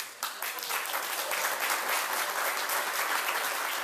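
Audience applauding at the end of a poem: a few separate claps at first, filling out within about a second into steady applause.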